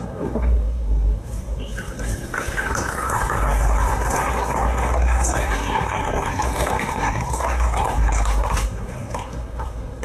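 Brewed Baozhong oolong being poured out of two porcelain tasting cups into two porcelain bowls at once, a steady trickling stream starting a couple of seconds in and lasting about six seconds, as the one-minute steep is drained off the leaves.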